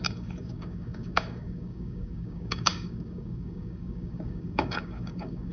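A few faint, scattered clicks and light taps from gold-coloured metal coasters being handled and turned over in the hand, over quiet room tone.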